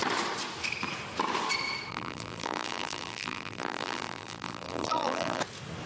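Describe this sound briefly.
Tennis rallies on a hard court: repeated sharp racket strikes and ball bounces.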